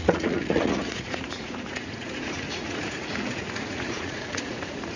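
Bicycle being ridden on a paved road: steady rolling noise with scattered light clinks and rattles from the bike.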